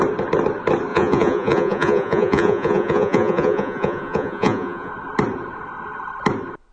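A long, irregular volley of gunshots, about twenty in all, coming two to three a second and thinning out before they stop near the end, heard from a distance. A steady droning tone runs underneath the shots.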